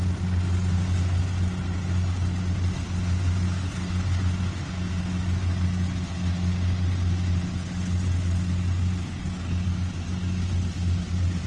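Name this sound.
combine harvester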